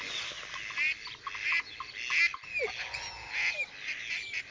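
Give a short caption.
Several birds singing and calling at once.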